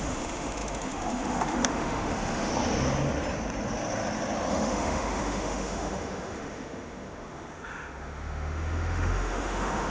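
Road traffic going by: a steady wash of passing cars, with a low rumble swelling about eight and a half seconds in as a vehicle passes close.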